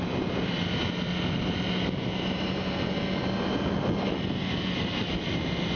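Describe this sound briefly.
Sport motorcycle engine pulling away.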